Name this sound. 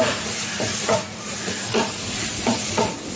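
stirring spatula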